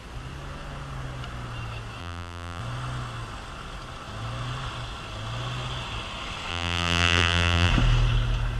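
A Jeep's engine running at low revs as it crawls over a sand mound, its pitch rising and falling in short spells. It grows loudest about seven to eight and a half seconds in, as the Jeep passes right over the microphone.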